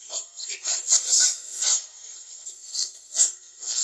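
Ghost box app played through a small amplifier speaker, giving choppy, irregular bursts of hissing static and clipped sound fragments, about two a second.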